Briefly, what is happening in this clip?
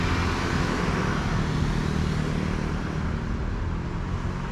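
City street traffic: a steady low rumble of road vehicles.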